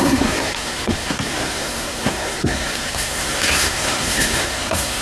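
About half a dozen short, sharp snaps and clicks scattered over a steady faint hiss. The two loudest come about a second in and about halfway through.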